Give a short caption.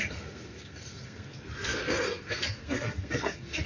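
Herzog gravel-train hopper cars rolling past on the rails, their wheels and couplers clanking and knocking irregularly over a steady rumble.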